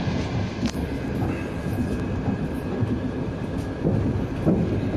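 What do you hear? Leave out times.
A train running along the track, heard from aboard a carriage: a steady rumble of wheels and carriage with a few sharp clicks.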